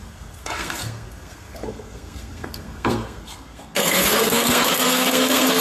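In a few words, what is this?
mixer grinder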